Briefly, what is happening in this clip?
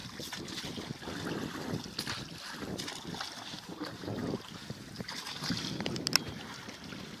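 Wooden rowboat being rowed with long oars.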